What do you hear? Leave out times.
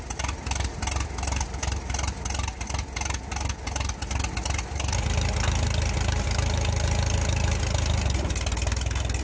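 John Deere 420 two-cylinder tractor engine running as the tractor drives past.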